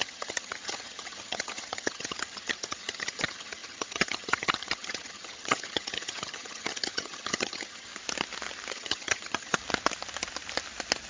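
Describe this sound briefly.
Heavy rain falling on woodland, a dense, steady patter of many individual drops hitting.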